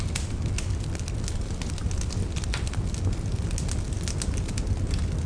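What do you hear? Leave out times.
Fire crackling, with frequent sharp pops over a steady low rumble.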